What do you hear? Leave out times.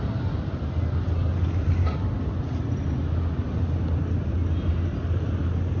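Town street traffic: a steady low rumble of road noise.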